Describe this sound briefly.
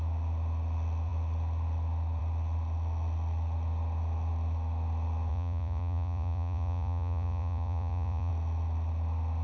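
Cessna 172SP's four-cylinder Lycoming engine and propeller droning steadily in flight, heard from inside the cockpit.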